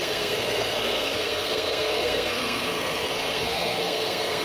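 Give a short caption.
Counter-rotating brush (CRB) carpet scrubbing machine running steadily, its brushes working pre-spray into urine-soaked carpet.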